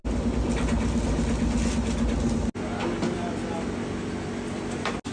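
Steady machinery hum in a working bakery, with voices in the background. The sound changes abruptly three times: about a quarter second in, near three seconds, and a little after five seconds.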